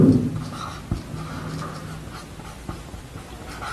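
Marker pen writing on a whiteboard: faint strokes as letters are written, with a light tick about a second in.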